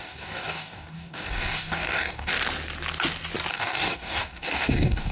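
Clear plastic bags crinkling and rustling as hands rummage through a pile of packaged cosmetics, with one sharp click about halfway through and a low thump near the end.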